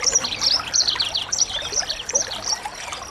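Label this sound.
songbird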